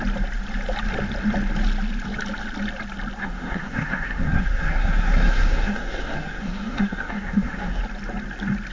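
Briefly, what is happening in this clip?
Water rushing and splashing along the hull of a small Sabot sailing dinghy under way in choppy water, with an uneven low rumble that swells and fades.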